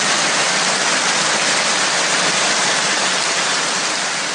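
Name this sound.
noise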